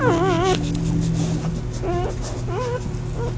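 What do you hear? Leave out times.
Newborn puppies squeaking and whimpering in short, wavering cries that come irregularly, over a steady low hum.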